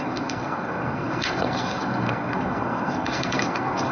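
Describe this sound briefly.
Precision screwdriver turning a tiny screw in the plastic battery compartment of a Canon PowerShot A490 camera: sporadic light metallic clicks and scrapes.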